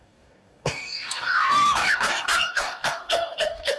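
A loud burst of laughter from a person, starting suddenly about a second in with a high wavering cry and breaking into short rhythmic bursts, about three a second.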